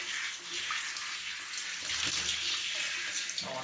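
Handheld shower head spraying a steady stream of water over a cat's wet fur to rinse out the shampoo, with a few splashes about two seconds in.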